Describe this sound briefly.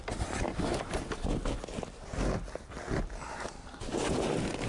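Canvas and clear vinyl boat canopy panels being pulled and bunched by hand: irregular rustling and crinkling.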